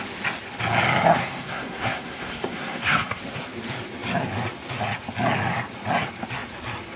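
Groenendael Belgian Shepherd growling in short, irregular bursts while it tugs at a rag in a tug-of-war with a person.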